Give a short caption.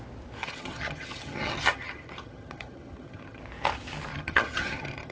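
Paper pages of a hardcover album booklet being turned one after another, with soft rustles and flicks of paper at several points.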